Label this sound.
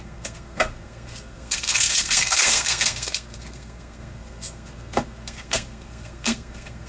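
card pack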